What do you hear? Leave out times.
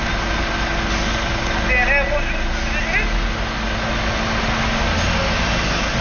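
Heavy truck's diesel engine idling steadily while stopped at a motorway toll machine.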